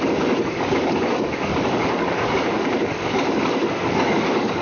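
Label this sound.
train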